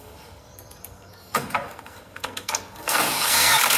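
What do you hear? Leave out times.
Cordless drill driving a screw into a metal garage door panel to fasten a hinge or bracket.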